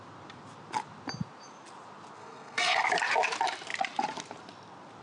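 A sledgehammer smashing a small wooden table: a sudden loud crash about two and a half seconds in, then the broken pieces clattering onto asphalt for about a second and a half. A couple of light knocks come before it.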